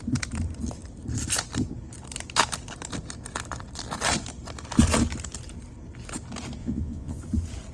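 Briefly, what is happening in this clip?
Foil wrapper of a 2021 Panini Prestige football card pack crinkling as it is handled and torn open, a run of irregular crackles.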